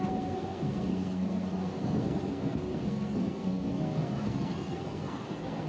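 Echoing indoor-pool din: swimmers kicking and splashing, over a steady low rumble with indistinct low pitched sounds coming and going.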